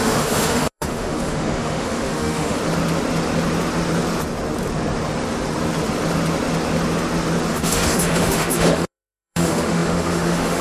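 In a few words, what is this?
bee swarm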